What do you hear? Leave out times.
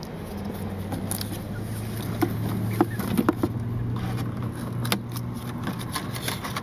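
Scissors snipping and scraping at packing tape on a cardboard live-bird shipping box, with scattered sharp clicks and crackles. A steady low hum of the car runs underneath.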